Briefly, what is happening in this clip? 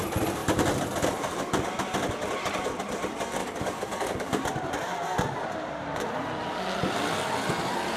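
Drift cars sliding: engines revving hard with pitch sweeping up and down, and tyres squealing.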